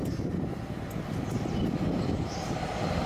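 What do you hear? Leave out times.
Street traffic sounds.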